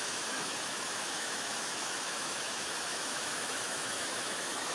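Rocky mountain river rushing over boulders in rapids: a steady hiss of fast water.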